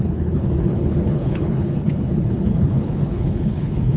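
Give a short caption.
Steady low rumble of a passenger train carriage with a faint steady hum, and a few light clicks as the latches of a folding upper sleeping berth are worked.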